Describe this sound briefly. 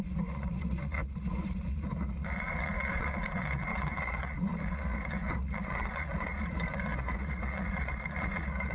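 Water rushing and splashing along the hull of a sailboat heeled under sail, over a steady low rumble of wind on the microphone.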